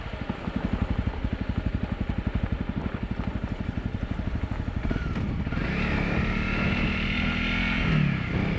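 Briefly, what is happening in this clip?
Honda CRF250 Rally's single-cylinder engine running under way, rising and falling in pitch with throttle and gear changes.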